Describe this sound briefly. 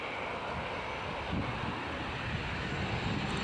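Boeing 737-800 BBJ's CFM56-7B turbofan engines running at approach power as the jet flies in to land, a steady jet rumble with a faint high whine.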